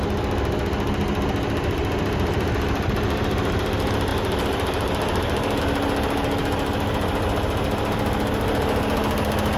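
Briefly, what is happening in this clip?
Peterbilt 367's Cummins ISX diesel engine idling steadily with a low, even hum.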